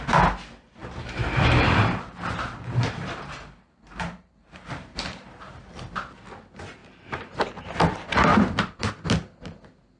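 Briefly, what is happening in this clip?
Handling noises of office furniture and papers.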